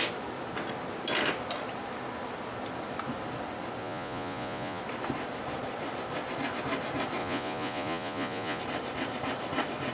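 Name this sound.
pencil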